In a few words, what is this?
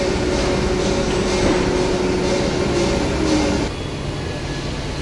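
CNC router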